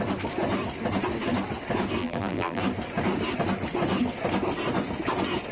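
Old 18 HP horizontal stationary diesel engine running steadily, its heavy flywheel turning, with an even, rhythmic beat.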